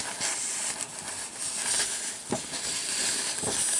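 Low hiss with light rustling of a printed paper sheet being handled by gloved hands, and one sharp click about two and a half seconds in.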